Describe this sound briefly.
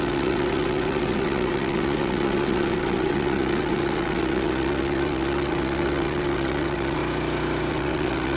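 Sawmill's gasoline engine running steadily at a constant speed.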